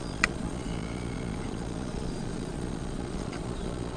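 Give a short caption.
Steady low rumble of a car's engine and road noise heard inside the cabin while driving.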